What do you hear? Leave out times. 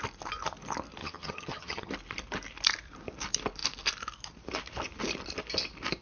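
Close-miked chewing of raw beef (mungtigi): a dense, irregular run of wet, sticky mouth clicks and smacks as the chewy meat clings to the mouth.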